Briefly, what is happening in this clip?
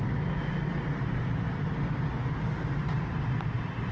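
Loud steady low rumble.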